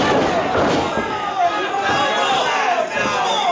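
A wrestler's body slamming onto the ring canvas with a sharp thud just after the start, followed by a small crowd shouting and cheering in reaction.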